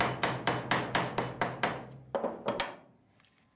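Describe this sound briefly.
Rapid hammering with a round-faced hammer on dried beef back sinew lying on a small steel anvil, beating the sinew so it softens and loosens into fibres.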